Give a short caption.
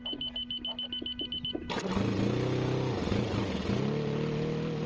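A run of short high beeps that come faster and faster.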